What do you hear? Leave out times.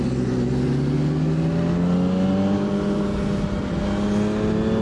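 Yamaha MT-09's inline three-cylinder engine through a Yoshimura R55 slip-on exhaust, pulling under way.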